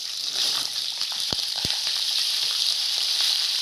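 Cauliflower florets and potato cubes dropped into hot oil with cumin seeds in a nonstick kadhai, setting off a sizzle that starts at once and holds steady. Two light knocks come in the middle of it, about half a second apart.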